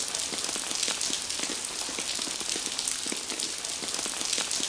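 Rain falling: a faint, steady hiss dotted with the irregular patter of individual drops.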